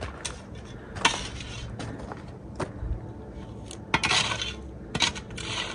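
Footsteps on a gravel and stone path: uneven steps with small clicks, one sharp loud step about a second in, and a run of louder crunching steps in the second half.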